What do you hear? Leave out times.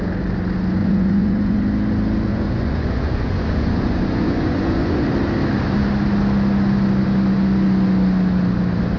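BMW R1250GS Adventure's boxer-twin engine under way.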